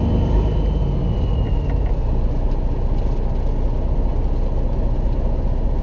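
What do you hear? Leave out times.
Peterbilt 379 semi-truck's diesel engine running steadily at low speed, heard inside the cab as a loud low drone while the truck rolls slowly.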